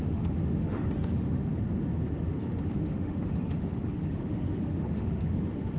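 Steady low roar of jet engines and rushing air inside an airliner's cabin on final approach, low over the ground just before touchdown.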